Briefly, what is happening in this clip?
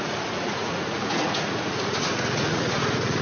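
Rain and road traffic on a wet city street.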